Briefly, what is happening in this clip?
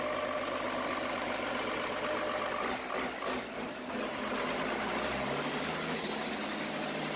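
A 5.9-litre Cummins inline-six turbodiesel running on a test stand during its break-in run, its speed shifting up and down several times.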